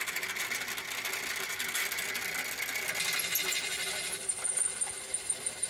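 Drill press running a 1/4-inch twist bit down into an aluminum wheel rim through a steel jig, a steady machine whir with the hiss of the cut. A faint high whine joins about four seconds in.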